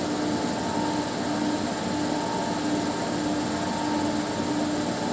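Carpet spin-dryer (centrifuge drum) running steadily as it spins a washed carpet to wring the water out, a steady hum over the whirring. The water is almost all spun out.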